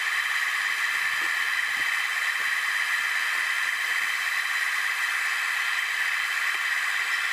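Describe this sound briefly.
RC model tractor running under load, a steady high mechanical whine with many overtones.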